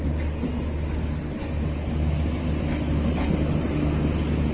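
Passenger express train running: a steady rumble with a low hum and a few faint knocks.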